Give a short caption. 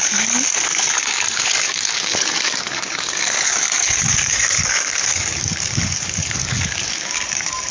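Clear plastic sheeting over a vegetable bed rustling and crinkling as it is handled, over a steady high hiss.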